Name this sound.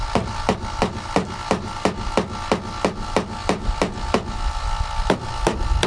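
mallet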